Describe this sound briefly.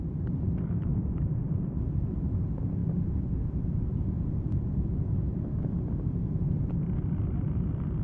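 Steady low rumble of cabin noise inside an Ilyushin Il-96-300 airliner on approach, from airflow and its PS-90A turbofan engines, heard from a seat over the wing.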